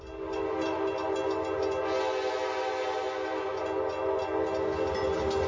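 Train horn sounding one long steady blast that cuts off near the end, over the clicking of wheels on rail joints and a low rumble of a passing train.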